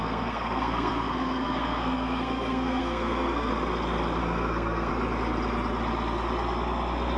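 Mack dump truck's diesel engine idling steadily.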